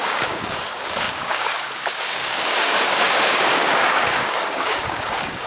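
Sea waves washing onto a beach, one surge building and breaking about three and a half seconds in.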